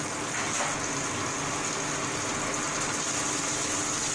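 Steady rushing kitchen noise with a faint low hum underneath and a brief hiss about a second in.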